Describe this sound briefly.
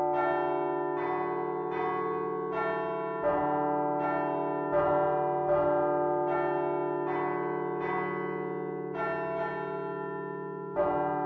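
Several large bronze church bells cast by Michiels of Tournai in 1957 ring together, heard close up in the bell chamber.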